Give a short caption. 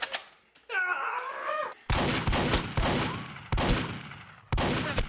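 Loud gunfire-like shots as a Nerf blaster is fired.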